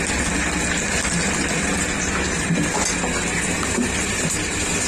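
Hot oil sizzling steadily around a whole chicken deep-frying in a pan, with scattered small pops and crackles.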